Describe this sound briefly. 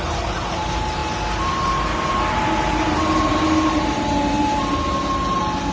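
Fire engine siren on an emergency run.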